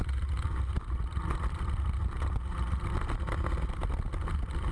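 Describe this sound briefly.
Steady low rumble of wind and vibration on an action camera moving fast down a rough dirt forest trail, with frequent short knocks and rattles from the bumps.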